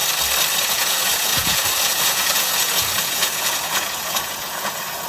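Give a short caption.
Razor E300's chain-driven electric motor, switched straight on through an automotive relay, running at full speed: a steady whine with a light rattle.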